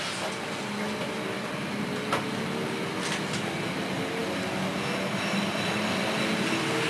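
Passenger train running, heard from the vestibule directly behind an EU07 electric locomotive: a steady rumble with a low hum that slowly rises in pitch and grows louder as the train gathers speed, and a couple of sharp clicks in the middle.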